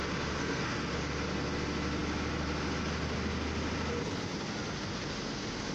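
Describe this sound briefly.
Truck engine running with hissing tyre noise on a rain-wet road, heard from inside the cab.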